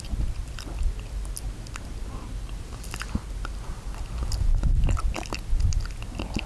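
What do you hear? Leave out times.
Close-miked inaudible whispering: wordless mouth movements full of wet lip and tongue clicks.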